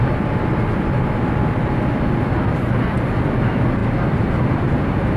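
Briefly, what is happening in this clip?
Steady cabin noise inside a Boeing 787-8 Dreamliner on landing approach: the even rush of airflow and engine noise.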